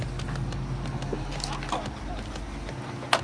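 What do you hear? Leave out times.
Footsteps on pavement and small handling clicks over a steady low hum.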